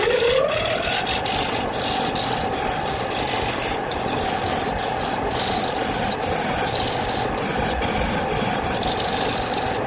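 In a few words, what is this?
wood lathe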